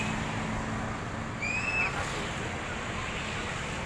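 Steady background noise of a bus depot, with one short, high chirp about two seconds in that rises sharply and then holds briefly.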